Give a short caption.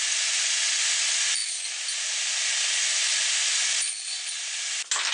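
Table saw cutting wood: two long passes of the spinning blade through the stock.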